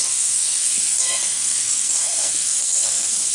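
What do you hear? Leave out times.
Pointed gourd (potol) and potato pieces sizzling steadily in hot oil in a metal kadai, with a spatula scraping and stirring them several times.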